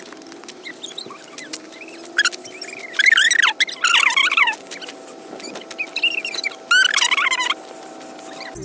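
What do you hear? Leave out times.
Small birds chirping and singing in short, irregular high-pitched phrases over a faint steady hum, outdoors in a wintry park.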